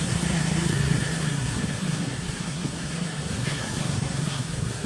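A motor running steadily nearby: a constant low rumble under an even hiss.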